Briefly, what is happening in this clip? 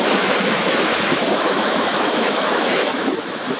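Niagara Falls: a dense, steady rush of heavy water pouring over the brink into the gorge. The tone changes suddenly several times.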